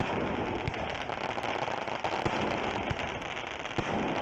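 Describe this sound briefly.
Fireworks display.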